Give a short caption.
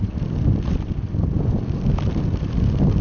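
Wind rushing over the microphone of a camera on a moving bicycle, with the bike's ride noise on the asphalt path beneath it and a few light clicks.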